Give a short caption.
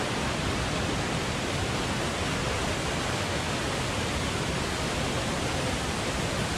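Steady rush of flowing stream water, an even unbroken hiss.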